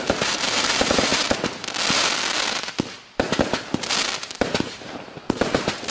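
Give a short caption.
Klasek 268-shot, 20 mm caliber firework cake firing rapid volleys of shots, one after another.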